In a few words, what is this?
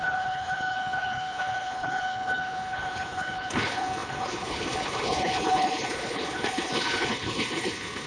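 crossing bell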